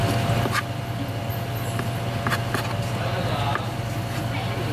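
A knife slicing cooked conch meat, tapping a few times on a plastic cutting board, over a steady low machine hum that is the loudest sound.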